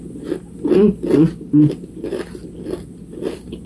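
Close-up chewing of crispy fried chicken breading: wet crunching and smacking with many short crackling ticks, with a few short hums from the eater about one to two seconds in.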